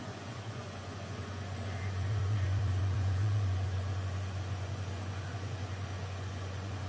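A steady low hum that grows louder in the middle, then settles back.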